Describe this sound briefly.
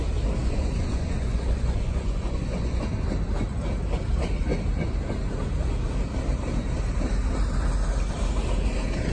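Cars of a slow-moving manifest freight train (covered hoppers, boxcars and autoracks) rolling past: a steady rumble of steel wheels on the rails.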